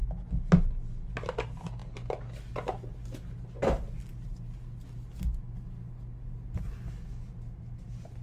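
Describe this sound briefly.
Trading cards and a small cardboard pack box being handled: scattered soft clicks, taps and rustles of card stock, a few sharper ones, over a steady low electrical hum.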